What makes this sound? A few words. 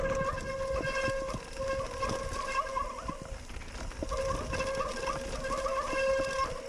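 bicycle freehub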